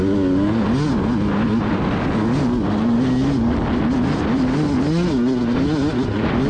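Dirt bike engine being ridden on a trail, its revs rising and falling constantly as the throttle is worked.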